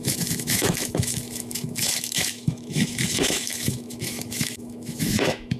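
A chef's knife cutting through a whole onion on a wooden cutting board while its dry papery skin is torn off: irregular crunching cuts and crackly tearing, loudest about two seconds in and again near the end.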